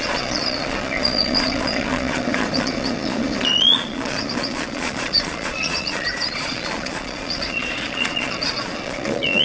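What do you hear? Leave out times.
Flat bristle brush scrubbing acrylic paint across a stretched canvas in repeated strokes, a soft scratchy rasp. Small bird chirps sound in the background.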